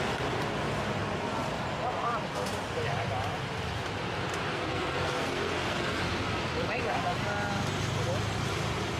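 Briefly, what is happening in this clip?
Steady hum of street traffic with faint background voices.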